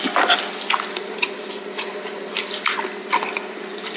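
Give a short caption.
Close-miked eating: chewing and crunching on spicy pork cartilage (odolppyeo), heard as many scattered crisp clicks and crunches.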